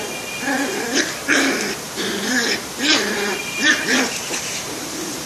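Two puppies play-fighting, giving a string of about seven short growls and yelps. The calls start about half a second in and die away by about four seconds in.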